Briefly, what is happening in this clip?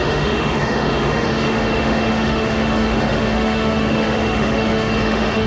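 Inside the cabin of a 1999 Mercedes-Benz O405NH city bus on the move: steady engine and road noise with a thin high whine over it.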